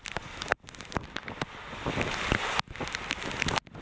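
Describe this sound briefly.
Heavy wind-driven rain in a thunderstorm, with strong gusts rushing over and buffeting the microphone in rising and falling surges. Several sudden brief drop-outs break the sound.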